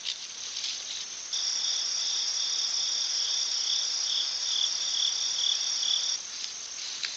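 An insect, cricket-like, trilling high and steady for about five seconds, starting about one and a half seconds in. Faint scattered ticks and rustles are heard around it.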